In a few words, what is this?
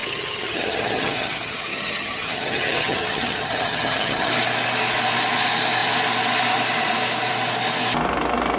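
belt grinder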